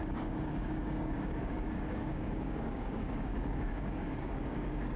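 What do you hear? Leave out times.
TEP70 diesel locomotive's 16-cylinder diesel engine running close by, a loud steady rumble with a constant hum over it.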